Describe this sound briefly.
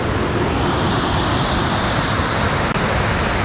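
Waterfall pouring into a pool: a steady rush of falling water.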